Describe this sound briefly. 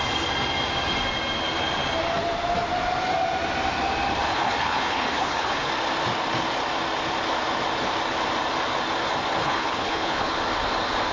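JR Shikoku 7200 series electric train pulling out: the traction motors' whine climbs slowly in pitch as it accelerates, over the steady rumble of the moving train.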